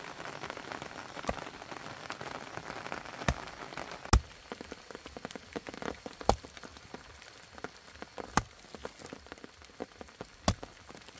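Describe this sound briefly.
Rain falling, a steady patter with sharp, louder drops striking close by.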